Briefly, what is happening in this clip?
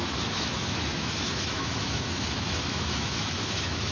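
Freight train of tank cars and covered hoppers rolling past: steel wheels running on the rails in a steady, loud, continuous noise.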